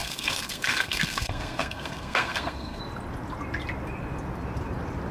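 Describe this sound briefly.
Green peppers and tomatoes knocking as they tip into a copper pan.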